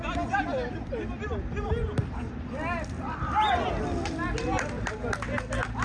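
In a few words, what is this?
shouting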